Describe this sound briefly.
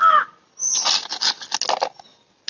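A crow cawing.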